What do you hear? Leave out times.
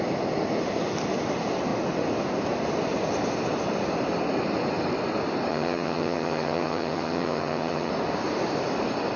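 Pressurised paraffin burner of a Tilley lamp running, giving a steady, even roar.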